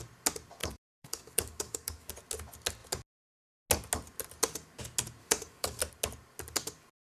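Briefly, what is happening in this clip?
Typing on a laptop keyboard: runs of quick key clicks that stop dead for short silent spells several times.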